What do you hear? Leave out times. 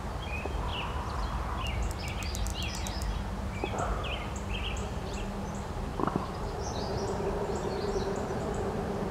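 Outdoor ambience: birds chirping with many short calls throughout, over a low steady hum.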